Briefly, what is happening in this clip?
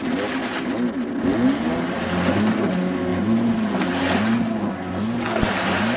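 Stand-up jet ski engine running out on the water.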